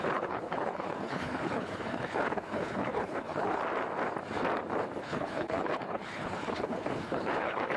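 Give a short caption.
John Deere 890A long-reach excavator's diesel engine running steadily as the machine travels on its crawler tracks, with wind buffeting the microphone.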